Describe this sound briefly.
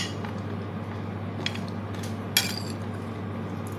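Metal spoon clinking and scraping against a ceramic plate while scooping rice, in about eight scattered sharp clinks. A steady low hum runs underneath.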